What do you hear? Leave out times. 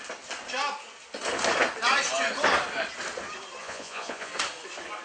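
Indistinct shouting from cornermen and spectators around an MMA cage.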